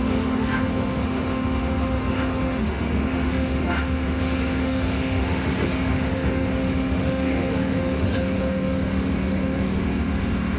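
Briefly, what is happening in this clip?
Steady road and engine noise inside a moving road vehicle at speed, with a constant drone under it.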